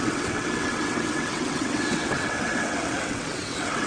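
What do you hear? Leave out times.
Steady machine noise with a thin high whine, and a few sharp knocks and clunks as a rotten, hollow log is handled and fitted onto a wood lathe.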